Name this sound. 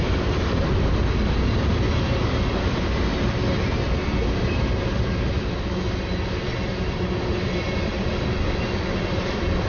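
freight train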